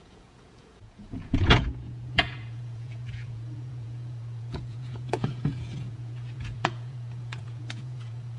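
Refrigerator door pulled open with a loud thump about one and a half seconds in, followed by a steady low hum and scattered clicks and knocks as containers on the fridge shelves are handled.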